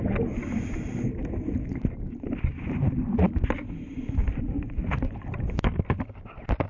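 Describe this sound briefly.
Muffled underwater sound from a submerged camera at a yacht's hull: churning water and air bubbles.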